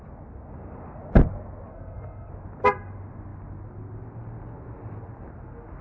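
A car door shuts with a loud thump, and about a second and a half later the car's horn gives one short toot, the chirp of the car being locked with its key fob.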